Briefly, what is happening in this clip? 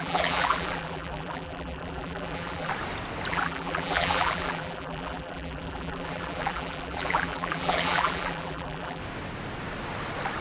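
Water washing in gentle, even swells.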